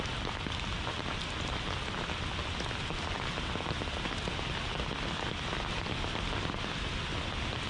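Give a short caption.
Heavy rain falling steadily: a dense, even hiss with many small drop impacts ticking through it.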